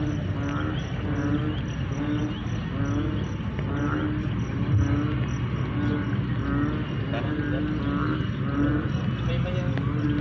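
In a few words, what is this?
frog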